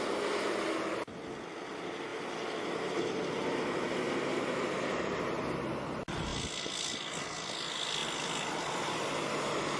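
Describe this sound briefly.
Heavy trucks with trailers driving past close by, one after another: diesel engines running and tyre noise on the road, rising and falling as each one passes.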